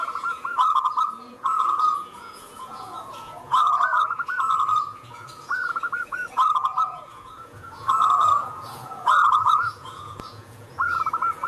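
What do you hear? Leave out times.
Zebra dove (perkutut) singing.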